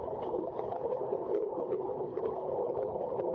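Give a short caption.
Underwater sound in a swimming pool picked up by a submerged camera: a steady, muffled rushing hum that runs on without a break.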